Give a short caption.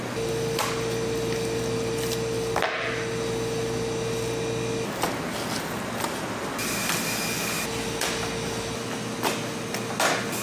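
Kitchen prep noise while raw pork spare ribs are trimmed on a cutting board: scattered sharp knocks and clicks from the knife and handling, over a steady machine hum with a faint tone that comes and goes.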